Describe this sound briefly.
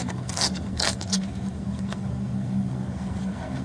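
A sticker pack's wrapper crinkling and tearing as it is pulled open by hand.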